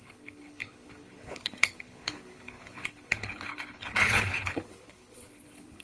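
Lego plastic bricks being handled and pressed onto the model, a few sharp little clicks, then a louder rustling and scraping of a hand brushing close to the microphone about three to five seconds in.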